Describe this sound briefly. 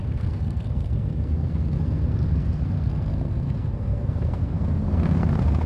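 Street full of motorcycle engines rumbling at low speed and idling.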